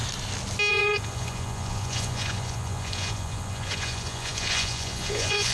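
Metal detector giving one short, steady beep about half a second in as its search coil passes over the dug hole, signalling a metal target.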